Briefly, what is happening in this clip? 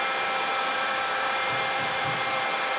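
Steady machine hum with a hiss and several faint whining tones, running without change.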